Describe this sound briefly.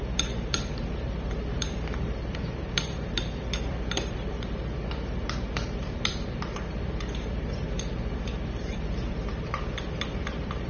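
A spoon clinking and scraping against a bowl while stirring, with irregular sharp clinks over a steady low hum.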